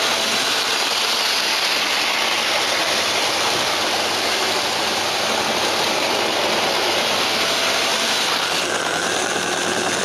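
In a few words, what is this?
model train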